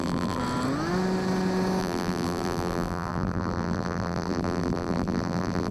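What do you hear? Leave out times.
Steady rushing of wind over the onboard camera microphone of a Bixler 2 RC model plane in flight, mixed with the noise of its electric motor and propeller.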